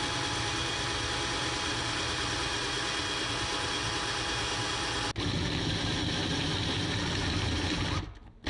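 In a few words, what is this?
power drill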